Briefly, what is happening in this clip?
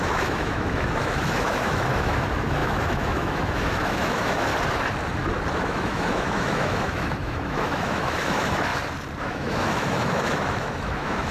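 Water rushing and splashing along a sailboat's bow and hull as it sails under way, with wind buffeting the microphone.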